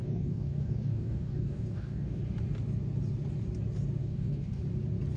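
Steady low hum inside an Airbus A330-300 cabin on the ground, with a few faint ticks.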